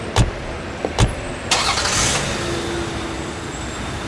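Two car doors shut, one after the other about a second apart, then a car engine starts and settles into a steady low idle.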